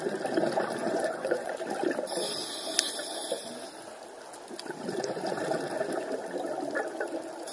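Underwater bubbling of a scuba diver's exhaled air from the regulator, in two spells with a lull about three and a half seconds in. A high hiss comes in twice, about two seconds in and near the end.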